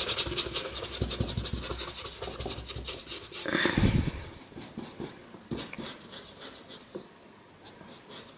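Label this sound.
paintbrush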